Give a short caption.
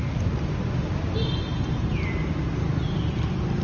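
Outdoor ambience.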